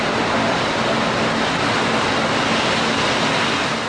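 Rubber-tyred Mexico City Metro train pulling into the station: a steady, even rushing noise with a faint low hum.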